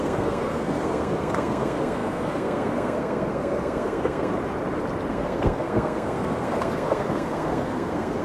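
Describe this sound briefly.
Small mountain stream rushing over boulders and little cascades: a steady, even rushing of water.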